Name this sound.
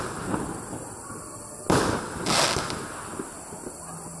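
firework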